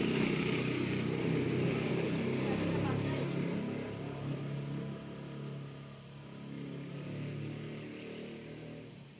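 A motorcycle engine running close by, with voices over it. The sound starts suddenly and eases off over the last few seconds.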